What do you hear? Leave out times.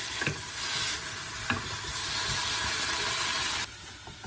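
Soy-sauce seasoning sizzling as it reduces in a hot frying pan with sliced onions, with two sharp clicks of a utensil on the pan.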